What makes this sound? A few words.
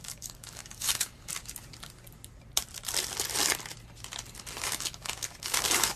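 foil wrapper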